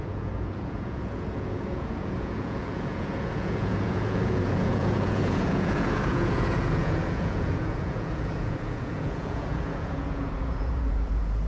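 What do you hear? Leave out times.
Motor vehicles passing on a street under a steady low traffic rumble, two passes swelling and fading.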